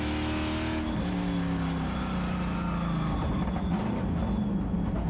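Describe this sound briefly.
LS3 V8 engine of a race-prepared Mazda Miata at track pace, heard from inside the cabin.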